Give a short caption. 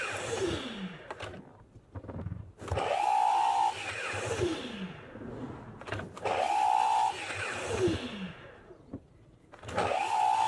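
Festool Kapex KS 120 EB sliding miter saw making four cuts through a board.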